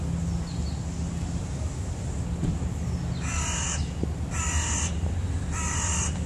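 A crow cawing three times about halfway through, each harsh call lasting about half a second and about a second apart, over a steady low hum. A small bird gives a short high chirp near the end.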